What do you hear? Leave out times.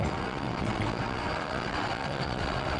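John Deere wheel loader with a front plow blade running as it pushes snow along the street: a steady, loud engine rumble with many scrapes and clanks from the blade and machine.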